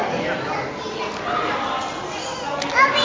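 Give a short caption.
Children's voices and background chatter echoing in a large hall.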